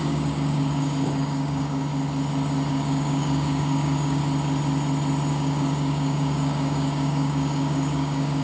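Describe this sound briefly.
Diesel engine of a truck-mounted crane running steadily.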